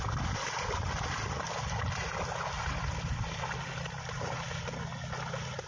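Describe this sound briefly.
Steady soft sloshing and splashing of a pair of bullocks' hooves and a dragged wooden plank working through a flooded, muddy paddy field.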